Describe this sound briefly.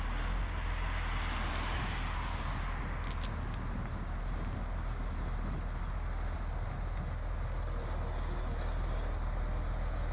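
Volvo motor grader's diesel engine running steadily with a low drone, with the hiss and crunch of gravel being pushed and spread by the blade.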